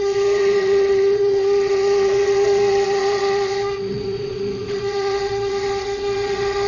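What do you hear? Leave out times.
Water-cooled 3 kW spindle of a CNC wood router engraving a wooden board: a steady high whine with the hiss of the bit cutting.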